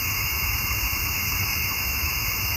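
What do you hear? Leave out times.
Steady night chorus of crickets and other insects, several unbroken high-pitched trilling bands at different pitches.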